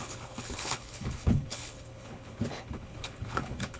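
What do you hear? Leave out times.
Trading cards being handled and sorted into piles: irregular clicks, taps and light slaps of stiff chrome card stock against the table and each other, over a steady faint hum.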